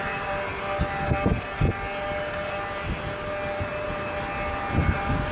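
Steady drone of distant vehicle engines, a held whine with several even tones. Wind buffets the microphone in a few thumps, a couple about a second in and more about four and a half seconds in.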